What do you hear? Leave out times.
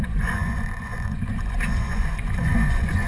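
Wind buffeting the onboard camera's microphone and water rushing past the hull of a small racing keelboat under sail, a steady low rumble.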